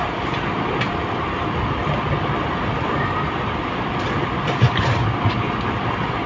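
Steady background noise, like machinery or traffic, with a few short clicks and rustles.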